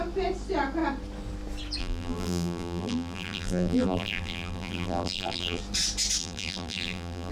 inside the zoomarket: local russians talk, mice and birds
Tallinn, Estonia